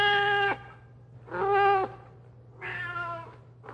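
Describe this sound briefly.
A cat meowing again and again, about eight separate meows of varying length.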